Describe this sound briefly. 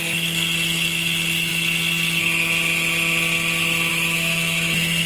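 Carvera desktop CNC mill's belt-driven brushless spindle running steadily as a single-flute spiral bit cuts through an acrylic sheet: a constant whine with a higher hiss.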